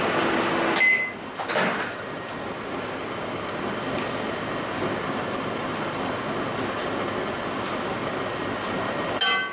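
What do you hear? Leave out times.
Microwave oven running with a steady hum while it heats a beaker of water holding a dialysis membrane.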